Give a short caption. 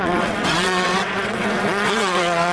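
Motocross bike engine revving hard, its pitch wavering up and down with the throttle.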